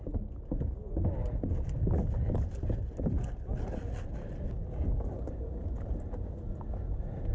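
Running footsteps, first thudding down wooden stairs and then over grass, in a quick, even rhythm.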